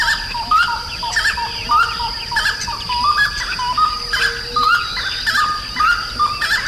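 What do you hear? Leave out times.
Many birds calling together.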